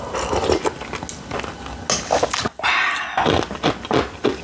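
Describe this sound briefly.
Close-miked eating sounds of naengmyeon cold noodles.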